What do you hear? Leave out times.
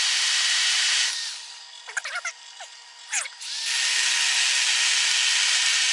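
Corded drill spinning a hole saw into a wooden blank turning on a lathe at a raised speed: a steady cutting whir.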